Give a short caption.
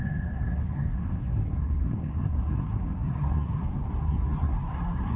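Interior running noise of a 700 series Shinkansen at speed: a steady low rumble heard inside the passenger cabin.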